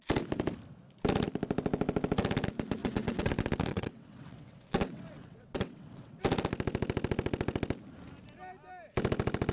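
Belt-fed machine gun firing about seven bursts. One long burst of nearly three seconds comes near the start, followed by shorter bursts and a couple of very brief ones of only a few rounds, with short pauses between.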